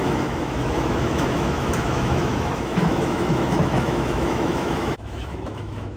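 Crab sticks sizzling in hot oil in a deep metal pot, a steady hiss, with a few clinks of metal tongs against the pot about two and a half to three and a half seconds in. The sizzle drops away suddenly about four and a half seconds in, leaving a quieter hiss.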